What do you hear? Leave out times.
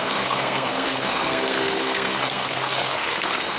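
Steady rushing hiss of airflow and engine noise inside the cabin of a Boeing 777-200 airliner in flight, with a thin high whine running through it.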